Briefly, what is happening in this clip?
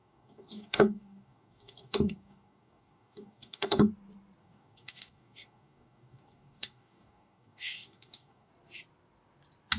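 Small plastic building bricks being pressed and snapped together by hand, giving sharp clicks at irregular intervals.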